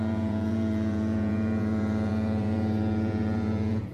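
Cruise ship's horn sounding one long, deep, steady blast that cuts off near the end.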